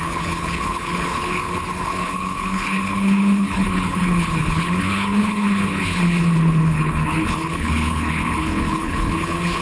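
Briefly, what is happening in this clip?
Touring race car's engine heard from inside the stripped-out cabin, running hard under racing load.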